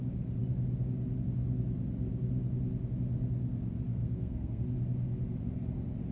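Steady low rumble of wind buffeting the microphone, heaviest in the bass, with no distinct events.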